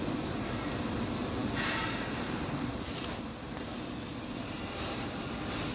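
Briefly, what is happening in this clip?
Bodor CNC laser cutting machine running as it cuts sheet steel: a steady mechanical hum and rush.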